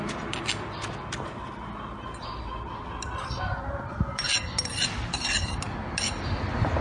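Metal spoon clinking and scraping against a ceramic plate while pushing food off it into a stone mortar. There are scattered clicks at first, then a quick run of sharp clinks in the second half.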